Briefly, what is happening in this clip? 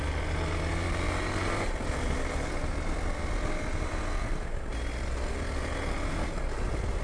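Motorcycle ridden along a mountain road: the engine running under steady riding with heavy wind noise on the bike-mounted microphone.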